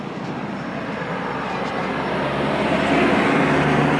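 A motor vehicle's engine running steadily, getting louder toward the end as it draws closer.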